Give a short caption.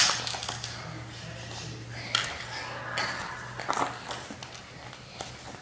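Soft clicks and rustling from a small key and lock on a fluffy toy diary being worked by hand, repeated many times without the lock opening.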